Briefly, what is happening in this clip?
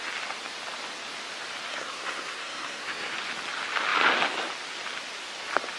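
Steady hiss with a few short bursts of crackling rustle and a run of small, irregular clicks in between.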